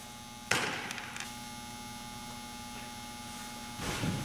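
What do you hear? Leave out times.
A softball smacking into leather gloves.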